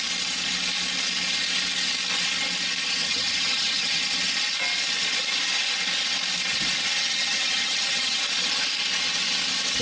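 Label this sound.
frying burgers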